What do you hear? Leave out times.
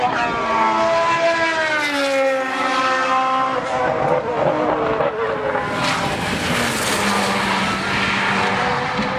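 Endurance race cars passing one after another, their engines loud, the notes repeatedly climbing and dropping in pitch as they accelerate, shift and go by.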